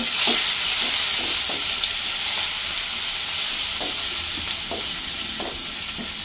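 Chopped aromatics and mustard seeds sizzling in hot oil in a nonstick frying pan as they are stirred with a wooden spatula. The sizzle is loudest about half a second in and then eases off, with light scrapes of the spatula on the pan now and then. They are being fried until their raw smell is gone.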